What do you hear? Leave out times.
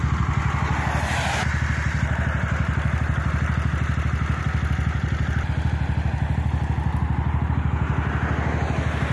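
A vehicle engine running steadily at an even speed.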